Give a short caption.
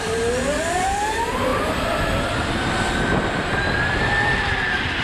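Onboard sound of an electric go-kart at racing speed.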